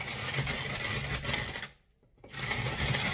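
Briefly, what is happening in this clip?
Coffee beans being ground in a hand-cranked Tupperware Master System grater attachment: a steady grinding, with a few short breaks in the cranking.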